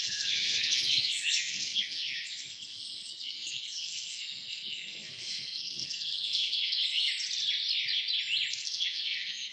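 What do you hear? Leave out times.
Many small birds chirping rapidly in a dense, continuous chorus of high cheeps, with a few stretches of low rustling noise underneath.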